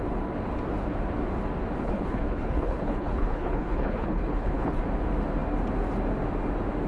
Frankfurt (Main) Hauptbahnhof, Gleiszugang - 27. März 2020 Gleiszugang
The station is not very busy. Some workers of Deutsche Bahn are discussing stuff, there seems not much to do. People pass by, a beggar is asking for money, trains are arriving and leaving. The pigeons are still there and people - but only once - run to catch a train. But again it is quite quiet.
Hessen, Deutschland, 27 March 2020